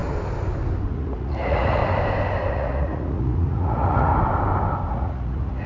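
A woman breathing deeply while holding a squat: two long, audible breaths, the first about one and a half seconds in and the second about three and a half seconds in.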